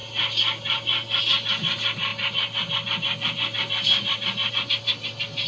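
Sound decoder of a Dapol OO gauge 'Terrier' steam tank engine model playing rapid steam-exhaust chuffs through the model's small speaker, about six a second, over a steady hum.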